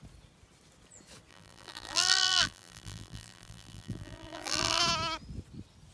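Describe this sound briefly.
Zwartbles lambs bleating.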